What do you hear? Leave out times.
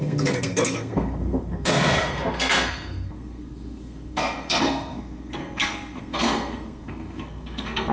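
Bent steel wire rod clinking, scraping and clicking against a painted steel toy dump truck chassis as it is worked into place.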